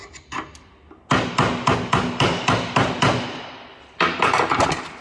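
Hammer tapping on metal to drive a gear shaft over in a New Idea 5209 discbine cutter-bar gearbox. A quick run of about nine ringing strikes, three or four a second, comes about a second in, and after a short pause a second run of about five follows. The part moves easily with these few taps.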